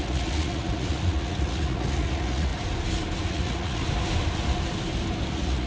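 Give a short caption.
Electric Tesla car heard from inside the cabin at highway speed on a wet road.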